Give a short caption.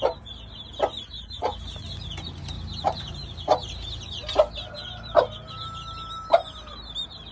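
Mother hen clucking over her young chicks.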